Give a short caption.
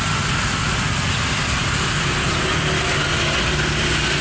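Steady low rumble of street traffic, cars and motorbikes passing.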